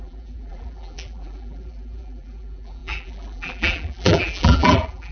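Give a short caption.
Scissors snipping and trimming a frog fishing lure: scattered short snips and handling clicks.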